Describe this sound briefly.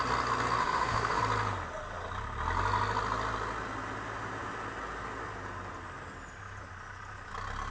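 Terex TLB 740S backhoe loader's diesel engine working as the machine pushes soil and loads it into a tipper truck, its revs rising and falling several times with the load.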